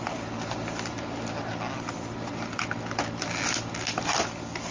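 Crinkling and crackling of a small plastic Shopkins blind bag as a child's fingers pick it open, coming in a quick run of crackles from a little past halfway, over a faint steady hum.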